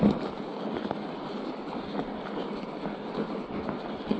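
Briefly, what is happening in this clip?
Electric mountain bike rolling over a rough gravel and lichen-covered railway track bed: a steady crunch and rumble of the tyres, with frequent sharp knocks and rattles from the bike as it goes over bumps.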